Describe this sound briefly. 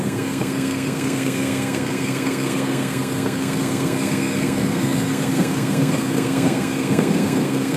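Motorboat engine running steadily close by.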